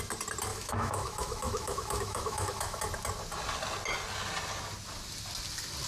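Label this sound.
frying pan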